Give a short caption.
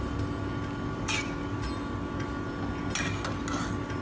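A few sharp metallic clinks and knocks against a stainless steel cooking pot holding boiling Swiss chard leaves.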